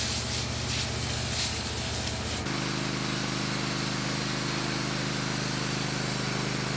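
Wood-Mizer LT portable bandsaw mill running, its engine and band blade sawing through a log. About two and a half seconds in, the sound changes abruptly to a steadier engine tone, and it cuts off suddenly near the end.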